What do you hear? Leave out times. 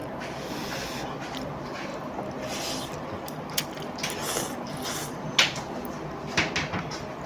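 A person slurping noodles, several short hissing sucks.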